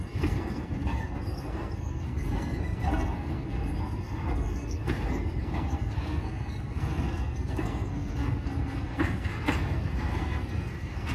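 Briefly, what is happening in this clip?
Freight train rolling past, its covered wagons giving way to flat wagons: a steady rumble of steel wheels on rail with repeated clacks and knocks as the wheels cross rail joints.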